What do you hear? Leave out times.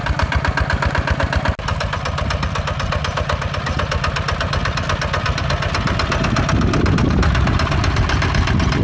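Hinota HG Gold 155 DI walking tractor's single-cylinder diesel engine running steadily under load while it pulls a plough through dry soil.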